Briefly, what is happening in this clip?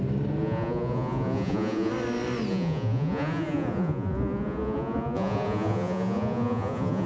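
Road-racing motorcycle engines running at idle with a steady hum.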